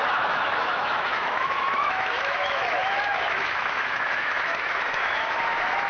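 Live audience applauding steadily after a punchline, with a few whoops rising out of the crowd.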